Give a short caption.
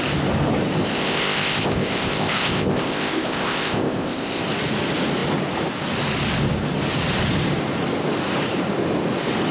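Wind rushing over the microphone and water washing past the hull of a boat under way.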